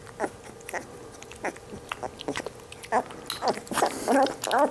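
Two-week-old Malinois puppy smacking and licking at an oral syringe of liquid dewormer with faint wet clicks. From about two and a half seconds in it starts whimpering and squealing in protest, growing louder near the end.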